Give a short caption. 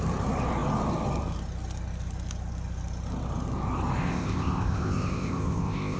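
Caterpillar D4 7U crawler dozer's four-cylinder diesel engine running steadily under way, a loud continuous drone.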